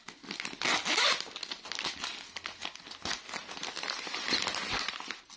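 A clear plastic garment packaging bag being handled and opened, its plastic crinkling and rustling with many small crackles.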